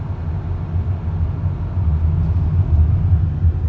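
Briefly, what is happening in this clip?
Steady low rumble of a car on the move, heard from inside the cabin: engine and tyre noise.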